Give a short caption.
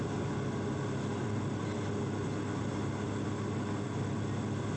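Inside an airliner cabin on takeoff: engines at takeoff power over the rumble and rattle of the wheels on the runway.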